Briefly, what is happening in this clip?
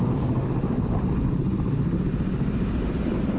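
Navy Seahawk helicopter hovering low overhead with a slung cargo load, its rotor and turbine engines running loud and steady.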